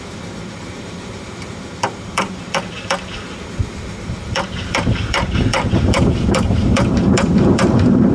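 Hammer blows on a wooden fireworks mortar rack: four quick strikes about two seconds in, then after a pause nine steady strikes, about two and a half a second. A low rumble builds underneath in the second half.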